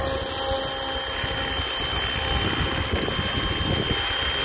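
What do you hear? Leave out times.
Hirobo Lepton EX electric radio-controlled helicopter hovering.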